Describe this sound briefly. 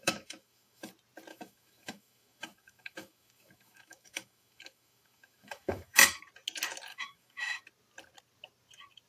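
Plastic toy train engine being taken apart by hand: scattered sharp clicks and ticks of plastic parts, with a few longer, louder rattles as pieces are worked loose and small metal parts clink.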